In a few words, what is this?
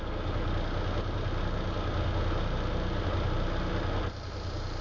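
truck engine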